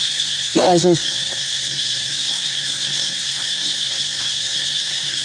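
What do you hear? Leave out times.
Steady high-pitched drone of insects.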